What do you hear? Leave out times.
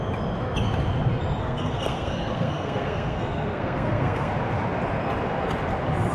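Badminton hall din: a steady hubbub of many voices across a large echoing hall. Scattered sharp racket-on-shuttlecock hits and short shoe squeaks on the wooden court run through it.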